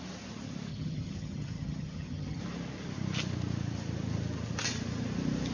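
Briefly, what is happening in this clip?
A motor vehicle's engine passing by.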